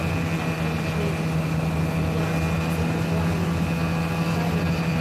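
Snowmobile engine running steadily at cruising speed, a constant low drone heard from the rider's seat.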